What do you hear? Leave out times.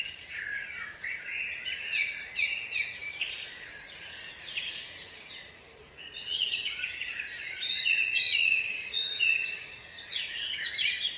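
Several birds singing at once, a dense chorus of overlapping chirps and trills, over a faint steady background hiss.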